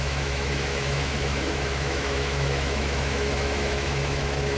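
Steady low machine hum over an even hiss, unchanging throughout.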